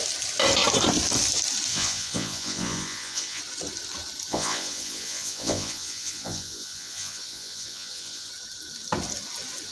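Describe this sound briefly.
Rice and bulgur toasting in oil in a frying pan, with a steady sizzle. A wooden spoon stirs the grains, with irregular scrapes and taps against the pan.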